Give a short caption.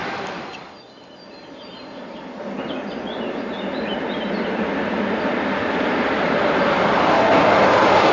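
Freight trains passing on the line.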